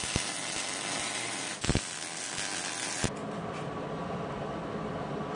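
Wire-feed welder arc crackling and hissing while tack-welding a steel body mount support onto a truck frame: two welds with a short break between them, stopping about three seconds in. A fainter steady hum remains afterwards.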